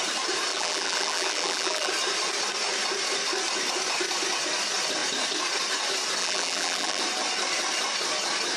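Loud, steady din of a protesting crowd, many voices and noises at once with no single speaker standing out.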